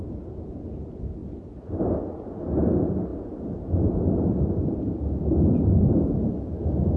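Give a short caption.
Deep rolling rumble that swells and fades in waves.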